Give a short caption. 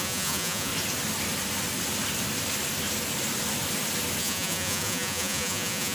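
Food frying in hot oil, a steady sizzling hiss.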